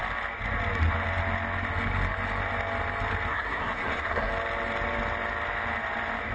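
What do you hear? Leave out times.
Classic racing sidecar's engine running hard on track, heard from on board with wind buffeting the microphone.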